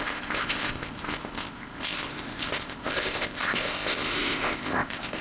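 Clear plastic sheet protectors with paper game manuals inside, crinkling and rustling in irregular bursts as they are handled and shuffled.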